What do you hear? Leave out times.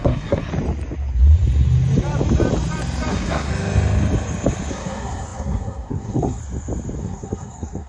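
Off-road SUV engines revving under load as one 4x4 tows another out of deep snow on a tow strap.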